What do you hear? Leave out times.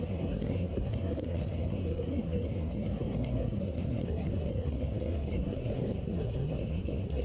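Pitts S-2B biplane's six-cylinder Lycoming engine and propeller heard from the open cockpit, a steady drone with wind rush, as the plane comes down over the runway to land.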